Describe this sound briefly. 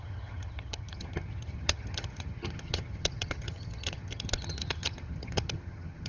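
Wood campfire crackling, with many irregular sharp pops.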